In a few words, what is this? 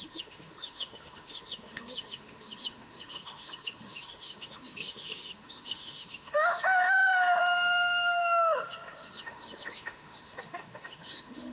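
rooster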